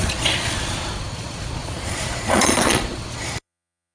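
Hands handling a carbon-fibre quadcopter frame as the top plate is fitted: a short cluster of light clicks and rattles about two and a half seconds in, after faint room tone.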